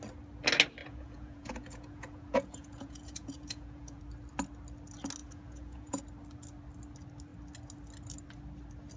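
Small metal hardware (a nut, lock washer and flat washer on a bolt) clinking and clicking in the hands as it is threaded and pushed through a hole in a fire juggling ring. The light clicks are scattered, the loudest about half a second in, over a faint steady hum.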